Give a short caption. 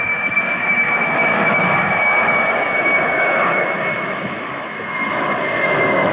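Boeing 747-400 freighter's four jet engines at takeoff-climb power as it climbs away: a dense jet roar that swells and fades.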